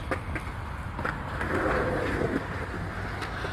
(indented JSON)
{
  "title": "Krupp-Park, Berthold-Beitz-Boulevard, Essen, Deutschland - essen, thyssen-krupp park, scater playground",
  "date": "2014-04-19 15:50:00",
  "description": "Im neu eingerichteten Thyssen-Krupp Park an einem Platz für Scater. Der Klang von zwei Jugendlichen die Sprünge üben. Im Hintergrund Fahrzeuggeräusche.\nInside the new constructed Thyssen-Krupp park at a playground for scater. The sound of two boys rehearsing jumps. In the distance motor traffic.\nProjekt - Stadtklang//: Hörorte - topographic field recordings and social ambiences",
  "latitude": "51.46",
  "longitude": "6.99",
  "altitude": "54",
  "timezone": "Europe/Berlin"
}